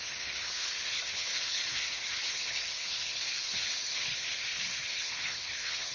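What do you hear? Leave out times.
Chicken strips sizzling steadily in oil in a very hot wok as they are stirred with a silicone spatula.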